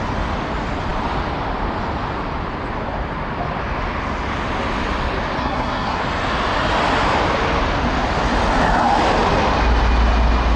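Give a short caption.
Busy city road traffic: a steady wash of car and engine noise.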